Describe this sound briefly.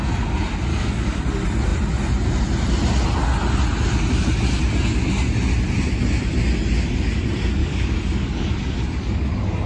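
Freight train of covered hopper cars rolling past, a steady rumble of wheels on rail.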